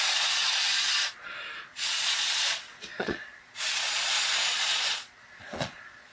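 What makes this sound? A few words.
breath blowing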